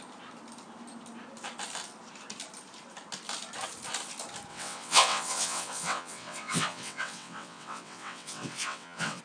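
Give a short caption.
A dog tugging and swinging on a rope toy hung from a tree branch: uneven bursts of rustling, scuffing and creaking, with the dog's own vocal noises.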